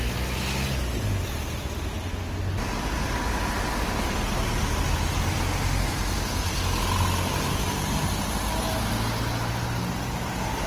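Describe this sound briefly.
Road traffic on a wet city street: cars and vans running and passing, a steady low engine rumble under tyre and road noise.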